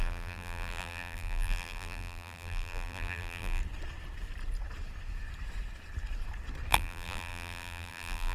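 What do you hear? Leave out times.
A kayak being paddled on a river: water splashing and sloshing with each paddle stroke over a low wind rumble, with three sharp clicks spread through.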